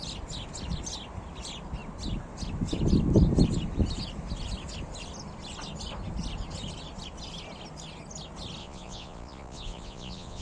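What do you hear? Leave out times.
Many small birds chirping busily throughout.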